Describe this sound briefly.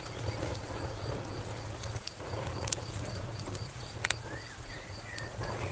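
Wood fire burning in a fireplace: logs crackling with scattered sharp pops and snaps over a steady low rumble of the flames.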